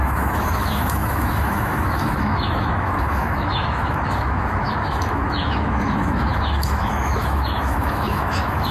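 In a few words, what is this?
bird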